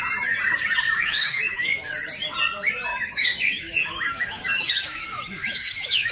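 Many caged white-rumped shamas (murai batu) singing at once in competition: a dense, unbroken tangle of loud whistled phrases and rapid trills overlapping one another.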